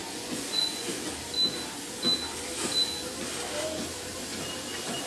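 Under-desk walking pad treadmill running with a steady motor hum under regular footsteps on the moving belt, about one or two a second. Several short high-pitched squeaks stand out as the loudest sounds.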